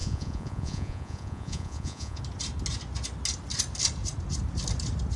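Small metallic clicks and ticks of a bolt and nut being fitted by hand as a steel side rail is mounted to a radial arm saw's base: one sharp click near the start, then a quick irregular run of clicks from about one and a half seconds in, over a steady low rumble.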